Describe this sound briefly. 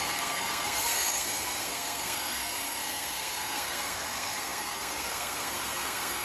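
Band sawmill running steadily as its blade saws lengthwise through a large red-timber plank, a continuous mechanical whir with a faint whine.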